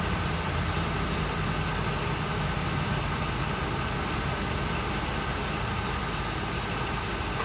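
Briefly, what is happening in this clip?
Mitsubishi Fuso Aero King double-decker bus under way, heard from the upper deck: a steady diesel engine drone with road and tyre noise.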